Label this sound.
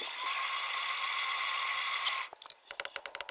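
hammer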